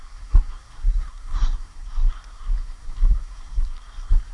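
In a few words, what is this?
footsteps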